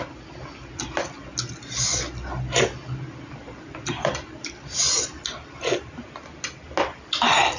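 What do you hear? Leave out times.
Plastic spoon scraping and tapping the bottom of a plastic tray in many short, irregular strokes as the last of the instant noodle soup is scooped up, mixed with close-up chewing and slurping.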